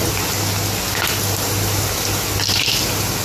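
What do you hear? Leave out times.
Moong dal pakoras deep-frying in hot oil, a steady sizzle with a low hum underneath, broken by several sharp clicks of a metal slotted spoon knocking against the kadhai as the fritters are turned.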